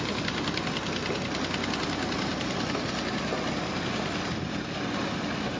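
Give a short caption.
Diesel engines of heavy road rollers running steadily as they compact a gravel roadbed.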